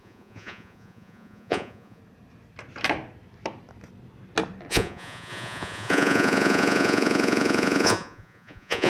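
Handles and switches on a railway signal-box interlocking panel clicking as a route is set for track three, a string of sharp clicks. About two-thirds of the way in, a loud, steady electric rattle runs for about two seconds, then two more clicks follow.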